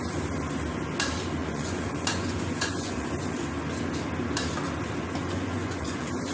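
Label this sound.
frying food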